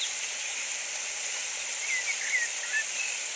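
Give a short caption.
Steady rush of running creek water with small birds chirping.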